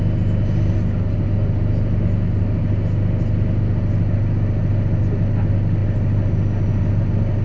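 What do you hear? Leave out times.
Hybrid double-decker bus heard from the upper deck: a steady low hum while it stands still.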